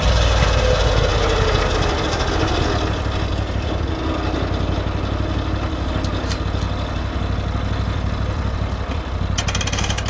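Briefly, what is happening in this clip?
Lucas Mill 618 swing-blade sawmill's engine idling.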